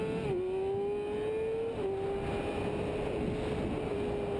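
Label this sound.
motorcycle engine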